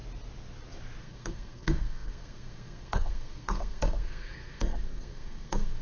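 Typing on a tablet's on-screen touch keyboard: about six sharp taps at uneven intervals, over a steady low hum.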